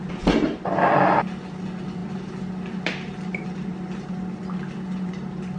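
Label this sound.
glass bottles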